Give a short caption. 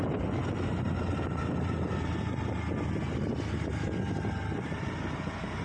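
Wind rushing over the microphone of a moving two-wheeler, mixed with its engine running, the engine note shifting in pitch now and then.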